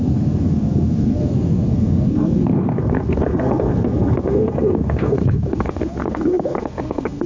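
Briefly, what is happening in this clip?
Murmur of several voices.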